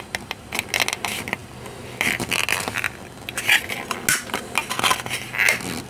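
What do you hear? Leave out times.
Hard plastic parts of a cheap knockoff Thomas transformer toy clicking and scraping as they are twisted and folded by hand. There are scattered sharp clicks.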